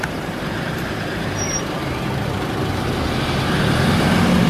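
A car driving past close by, its engine and tyre noise growing louder toward the end.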